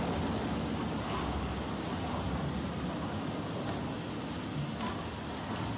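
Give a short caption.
Double-shaft shredder (Forrec TB1000) running and shredding electrical wires and cables.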